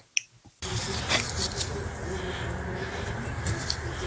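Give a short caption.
A few faint mouse clicks.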